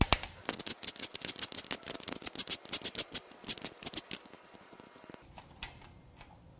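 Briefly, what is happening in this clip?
Hand ratchet wrench clicking while loosening the cam cap bolts on a cylinder head.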